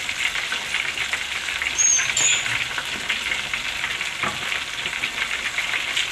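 Chicken pieces deep-frying fully submerged in hot oil in a stainless steel pot: a steady, dense crackling sizzle of bubbling oil. A brief high squeak sounds about two seconds in.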